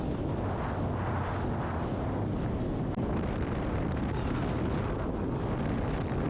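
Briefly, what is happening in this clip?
Sea-Doo Spark Trixx personal watercraft running steadily at speed across choppy water. Its engine drone mixes with rushing water and heavy wind on the microphone.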